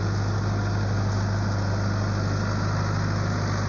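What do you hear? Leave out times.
John Deere tractor's diesel engine running steadily while pulling a corn planter, first heard from the driver's seat.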